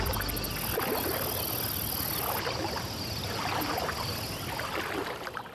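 Kayak paddle dipping into the water, with small splashes and drips off the blades coming irregularly, over a steady high insect chirring. It fades out near the end.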